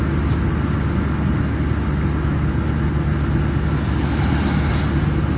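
Steady road and engine noise heard from inside a moving car, a low even hum with tyre rush.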